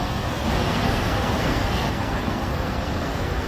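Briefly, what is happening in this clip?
Steady road and tyre noise of a car cruising on an expressway, heard from inside the car. A few sharp clicks break in.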